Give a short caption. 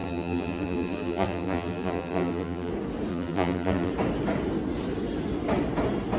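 New York City Subway train running into an underground station: a steady rumble with repeated clacks over the rail joints, and long high-pitched wheel squeals that come and go.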